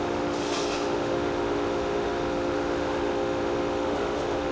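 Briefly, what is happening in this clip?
A steady hum of several fixed tones, unchanging throughout, under faint chatter of voices.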